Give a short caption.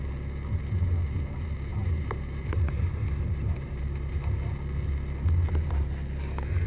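A steady low rumble that swells and eases, with a few sharp clicks.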